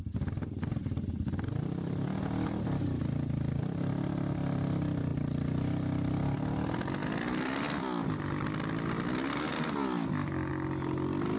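1981 Suzuki GS450S parallel-twin engine running through reverse-cone mufflers. It fires unevenly for about a second, then settles into a steady idle, and is blipped up and back down three times in the last five seconds.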